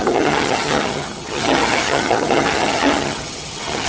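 Plywood tenon jig sliding back and forth along a table saw's metal fence, wood rubbing on metal in a few swelling passes; the runners are freshly waxed with beeswax so the jig glides.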